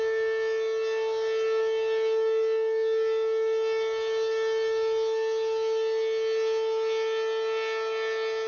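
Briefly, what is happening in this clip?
ACA P-10 single-tone siren sounding a steady alert tone.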